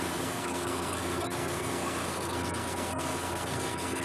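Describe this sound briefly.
Hwacheon T2-2T-YSMC CNC lathe running behind its closed door: a steady mechanical hum and hiss.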